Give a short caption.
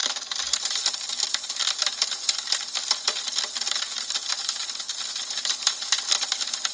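Steady rain falling on a window pane: a dense, even stream of small drop taps over a soft hiss, holding at the same level throughout.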